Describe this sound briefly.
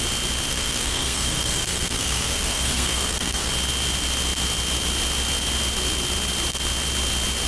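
Steady hiss with two constant high-pitched whines and a low hum underneath, broken only by a few faint ticks.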